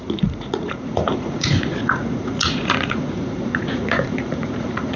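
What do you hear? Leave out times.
Spatula stirring dark chocolate pieces into thick hot custard in a saucepan.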